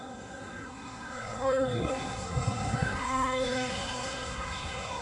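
Electric brushless motor (Heads Up RC Zoom 450) spinning a 6x3 propeller on a foam RC plane in flight: a steady, many-toned whine whose pitch drifts slightly as the throttle changes. It grows louder about two seconds in.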